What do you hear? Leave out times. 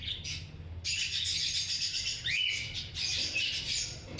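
A flock of budgerigars chattering and chirping: a dense run of short, high-pitched calls with a few brief lulls, over a low steady hum.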